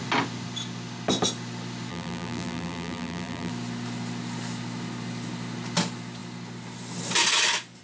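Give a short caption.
Microwave oven running with a steady electrical hum. Scattered sharp clinks and knocks of bowls and kitchen utensils sound over it, several of them louder than the hum.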